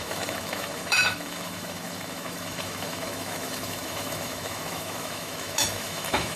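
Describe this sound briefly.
Food sizzling as it fries in hot sunflower oil in a cooking pot, stirred with a utensil that knocks sharply against the pot several times.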